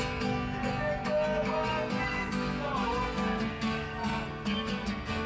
neoscenes: Whiskey Row at night
Prescott, AZ, USA, 1 July 2011, ~23:00